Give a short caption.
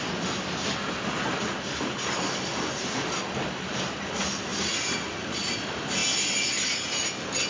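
Freight cars of a mixed freight train rolling past.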